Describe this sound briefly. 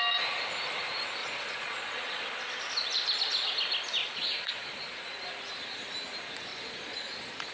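Level-crossing warning bells ringing rapidly.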